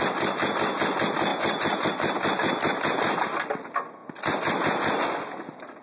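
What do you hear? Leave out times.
Mk19 40 mm automatic grenade launcher firing in rapid bursts.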